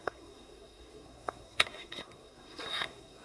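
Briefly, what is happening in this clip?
Light metallic clicks and taps at irregular intervals, about a dozen in all, from tools or metal parts being handled against the engine's cylinder head.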